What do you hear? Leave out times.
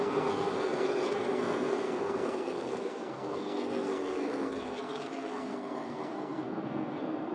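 Outlaw Late Model race cars' V8 engines circling the asphalt oval, the engine sound swelling and fading as the cars come past and go around the far side.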